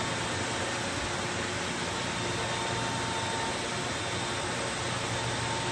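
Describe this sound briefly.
Circular knitting machine running: a steady, loud mechanical whir with faint humming tones in it.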